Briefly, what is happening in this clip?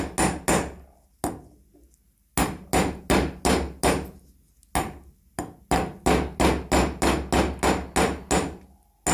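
A hammer striking old rusty nails against a small steel anvil to straighten them.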